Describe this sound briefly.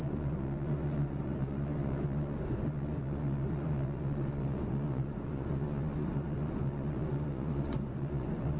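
Steady low drone of an Airbus A330-300 cabin in flight, heard from an economy seat.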